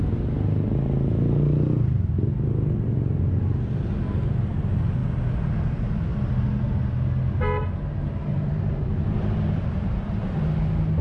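Street traffic: a steady low rumble of motorcycle and car engines, with a short horn toot about seven and a half seconds in and a brief high beep at the very end.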